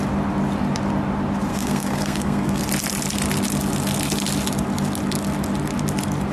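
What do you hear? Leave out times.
Crisp layers of baked yufka (phyllo) börek crackling as hands break and crush a piece, in several bursts of fine crackle.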